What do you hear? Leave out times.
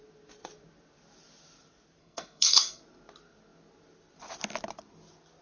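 Aluminium energy drink can being handled with a few sharp metallic clicks and knocks.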